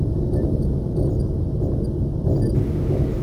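Steady low rumble of background noise, with no distinct clicks or events.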